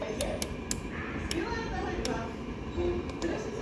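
A built-in electric oven's control panel clicking as its timer is set to five minutes: a scatter of short, sharp ticks, irregularly spaced, a few a second.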